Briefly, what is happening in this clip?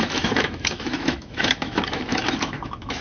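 Hand tools clattering and clinking against each other as a hand rummages through a plastic bucket full of screwdrivers and pliers: a dense, irregular run of clicks and knocks.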